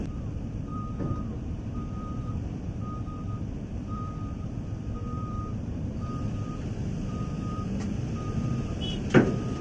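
Reversing alarm of an articulated dump truck beeping about once a second as it backs up, over the steady diesel rumble of the truck and a Hitachi ZX350 hydraulic excavator. The beeping stops about three-quarters of the way through, with a sudden loud burst and a smaller one just after.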